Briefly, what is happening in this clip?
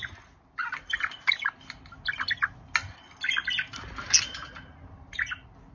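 Budgerigar chattering and warbling: quick runs of chirps, clicks and squawky notes in several bursts, with short pauses between them.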